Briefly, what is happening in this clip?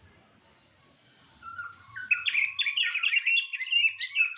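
Cucak ijo (green leafbirds) calling in fast, scratchy chattering phrases with sharp 'ngentrok' and 'jenggrik' notes, the aggressive fighting (tarung) calls. The calls come in bursts.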